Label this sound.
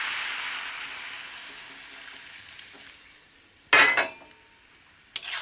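water in hot pan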